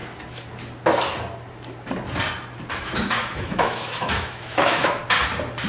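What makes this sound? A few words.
plastering trowel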